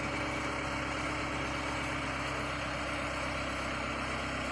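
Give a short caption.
Gradall telehandler's engine running steadily as it hoists a water tank off a truck frame.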